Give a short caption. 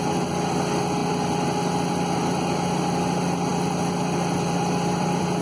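A Kenworth T800's Cummins diesel engine running at steady revs with the engine brake on, heard from inside the cab as a loud, even drone with no change in pitch.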